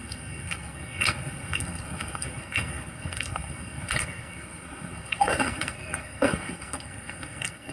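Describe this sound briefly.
Close-up eating sounds of a person chewing rice and chicken curry eaten by hand: irregular soft clicks and mouth smacks at an uneven pace.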